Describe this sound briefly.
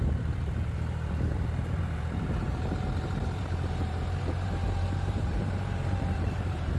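John Deere 5036 D tractor's three-cylinder diesel engine running steadily under heavy load while pulling a trolley heaped with soil.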